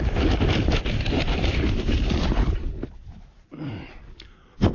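Loud rubbing, scraping noise for about three seconds that stops suddenly, followed by a few sharp knocks.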